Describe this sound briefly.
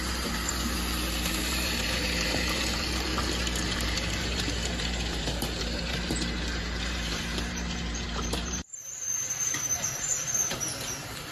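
Small electric motor of a toy Walt Disney World monorail train running steadily along its plastic elevated track, a constant low hum with a whirring hiss.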